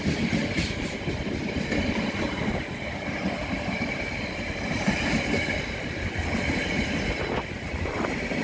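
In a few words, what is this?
freight train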